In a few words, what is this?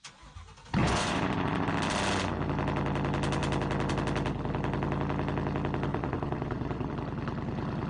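car engine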